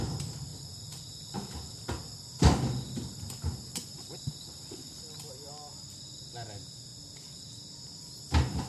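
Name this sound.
fruit bunches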